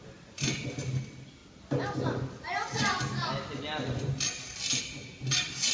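Voices calling encouragement ("Allez") over a steady low hum, with a few short clicks.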